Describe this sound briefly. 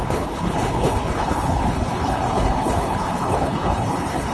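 Odakyu electric commuter train pulling into a station.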